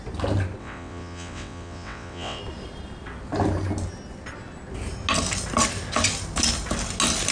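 A spatula stirring and scraping dry dals, raw rice and dried red chillies in a dry kadai as they are dry-roasted on medium heat. A quick run of scratchy strokes starts about five seconds in. Before that there are only two soft thumps.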